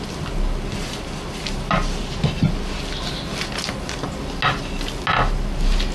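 Wooden rolling pin handled over thin dough on a wooden worktop, giving a few sharp knocks of wood on wood between quieter rolling and rubbing.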